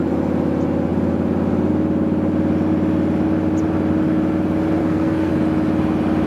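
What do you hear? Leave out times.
A steady mechanical drone from a vehicle, with even tones held throughout.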